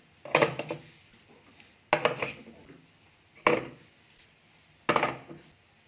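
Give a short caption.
Eggs being set down one by one into a hard plastic container and a fridge door egg rack, each a short clack of shell on plastic.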